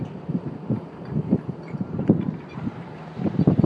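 Wind buffeting the phone's microphone in irregular gusts of low rumble, getting choppier and louder near the end.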